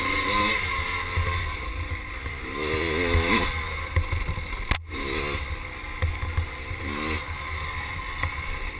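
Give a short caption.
Kawasaki KX dirt bike engine revving up and down as it is ridden along a trail, the pitch climbing and dropping with the throttle.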